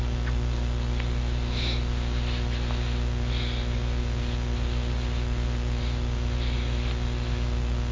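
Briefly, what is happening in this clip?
Steady low electrical mains hum, buzzy and unchanging.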